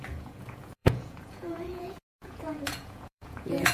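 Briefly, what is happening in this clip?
Wooden spoon stirring chicken curry in a frying pan and knocking against the pan.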